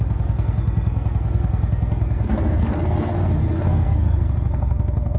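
Harley-Davidson touring motorcycle's V-twin engine idling steadily after being started. About two and a half seconds in, the engine note briefly rises, then settles back to idle. It sounds healthy.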